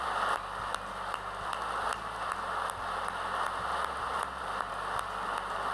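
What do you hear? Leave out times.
Audience applause fading away.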